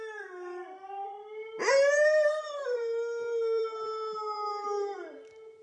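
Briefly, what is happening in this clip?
Siberian husky howling.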